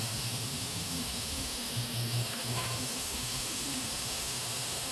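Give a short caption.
CNC machining centre rough-milling steel with a bullnose face mill at a 2.8 mm depth of cut, cooled by a blast of dry air: a continuous hiss over the low hum of the cutter working.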